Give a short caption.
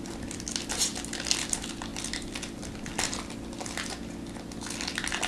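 Foil wrapper of a Bowman Chrome baseball card pack crinkling as it is torn open by hand, in several bouts of crackling.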